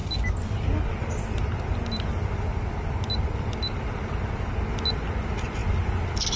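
Steady low rumble of wind buffeting the microphone, with a few faint, short high-pitched chirps scattered through it.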